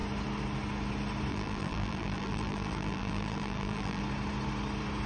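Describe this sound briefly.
A combination sewer-cleaning vacuum truck standing with its machinery running: a constant, unchanging hum of several low pitches.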